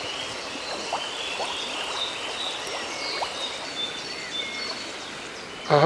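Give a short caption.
Steady rush of a small stream's running water, with faint high-pitched chirps scattered over it.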